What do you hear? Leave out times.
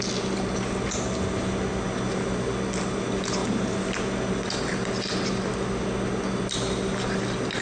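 A child biting and chewing corn on the cob: scattered short wet clicks and crunches, over a steady low hum.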